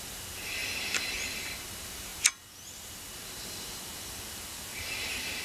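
A single sharp click about two and a half seconds in, cut off into a moment of dead silence. Around it is a faint background with soft, high twittering a second in and again near the end.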